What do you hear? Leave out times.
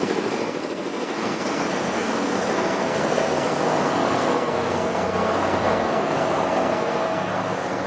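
Carriages of the Hokutosei sleeper train rolling past close by as it pulls out.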